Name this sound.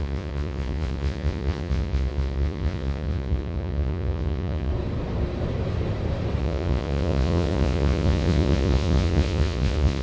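freight train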